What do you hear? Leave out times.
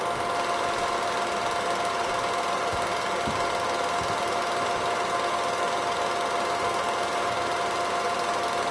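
Home-movie film projector running steadily: an even mechanical whir and clatter from the motor and film drive, with a constant hum.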